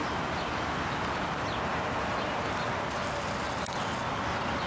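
Steady outdoor background noise with no clear rhythm, and a single sharp click a little under four seconds in.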